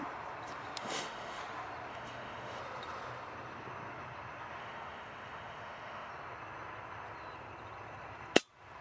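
A single rifle shot near the end, sharp and much louder than the steady outdoor hiss before it. The level dips briefly right after the report.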